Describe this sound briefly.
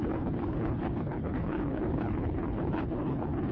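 Scooter riding at road speed, heard as a heavy, steady rush of wind rumbling on the action camera's microphone, with a steady engine drone underneath.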